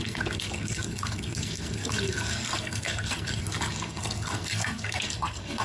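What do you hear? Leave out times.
Bathwater sloshing and splashing as a hand churns it, a string of small irregular splashes with foam toys and a sponge knocking about in the waves.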